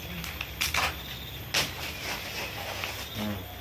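Dry corn husks being torn and stripped from the cobs by hand: a few crackling tears about a second in and one sharp, louder snap a little later, over a faint papery rustle.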